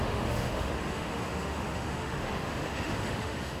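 Steady street traffic noise, mainly the low, even rumble of a heavy vehicle's engine.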